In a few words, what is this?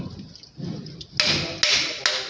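metal tapping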